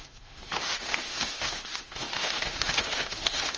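Brown kraft-paper wrapping being crumpled and pulled open by hand, a dense crackling rustle with a short lull about half a second in.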